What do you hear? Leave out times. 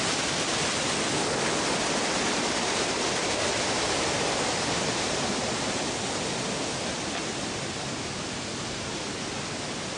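Steady rushing of a fast-flowing, muddy river.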